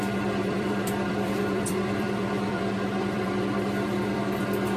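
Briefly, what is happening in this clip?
A steady low hum with a row of overtones above it, unchanging throughout, with a few faint soft ticks.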